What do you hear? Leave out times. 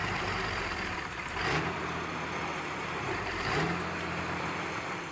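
Diesel engine of a Kirovets K-700-type articulated tractor stuck in deep snow, running and revving up and down several times as it works under load to break free.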